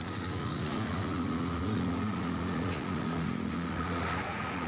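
Road traffic going by: steady noise of passing vehicles, with a heavier engine humming past, loudest around two seconds in.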